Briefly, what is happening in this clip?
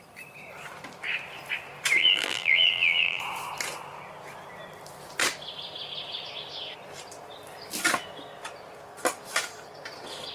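Branches being cut with a small hand saw, a fast rasping stroke, broken by sharp snaps and knocks of wood, with birds chirping in short phrases between.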